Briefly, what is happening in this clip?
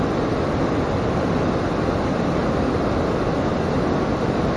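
Steady rushing of a forest stream's flowing water, an even, unbroken noise with no change in level.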